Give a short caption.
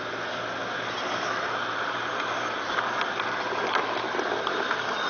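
LGB garden-scale model streetcar running along the track with a steady rolling whirr that grows louder as it comes closer, and several sharp clicks from its wheels on the rails.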